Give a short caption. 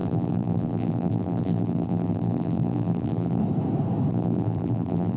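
Steady jet engine and airflow noise of an Airbus A330 heard inside the cabin as it climbs out after takeoff.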